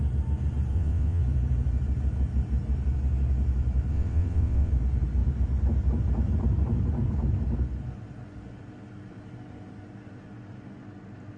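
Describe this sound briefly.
Beko front-loading washing machine on a spin with an unbalanced load.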